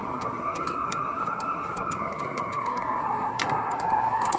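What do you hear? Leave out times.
A siren wailing slowly up and down in the background, over light, irregular clicks of a small ratchet wrench loosening the nut on a pool light's spring clamp.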